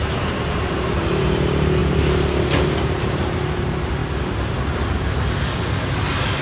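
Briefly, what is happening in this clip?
Road traffic: a steady wash of vehicle engine and tyre noise from the street.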